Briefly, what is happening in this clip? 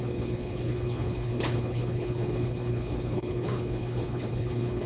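A steady low electrical hum from a running appliance, with a few faint clicks and taps.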